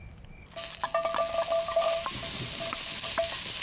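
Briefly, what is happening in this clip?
Food frying in cast-iron cookware over a wood fire.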